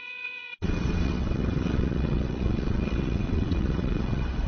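A fire engine siren wails, slowly rising in pitch, and cuts off abruptly about half a second in. It is followed by a loud, steady, rough noise.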